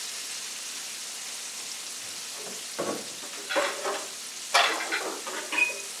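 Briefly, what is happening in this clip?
Food sizzling in a frying pan on the stove, a steady hiss throughout.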